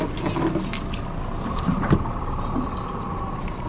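Light clinks and knocks of fishing gear being handled aboard a trolling boat, over a low steady rumble from the boat's motor and wind.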